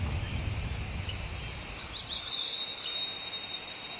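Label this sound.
birds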